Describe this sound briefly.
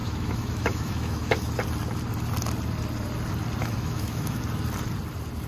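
A steady low hum with scattered light clicks and ticks.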